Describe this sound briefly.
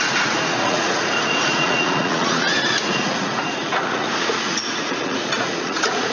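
Factory assembly-line noise.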